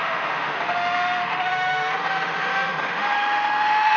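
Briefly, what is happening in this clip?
Ford Focus WRC rally car's turbocharged four-cylinder engine heard from inside the cockpit at speed.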